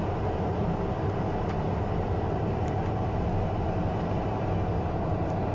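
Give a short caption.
Cockpit noise of a Cessna Citation M2 taxiing with its twin Williams FJ44 turbofans at idle: a steady, even hum mixed with cabin air, with no change in pitch or level.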